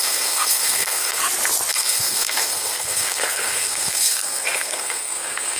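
Footsteps rustling through dry grass with a handful of sharp clicks and knocks, the two loudest about half a second apart near the middle.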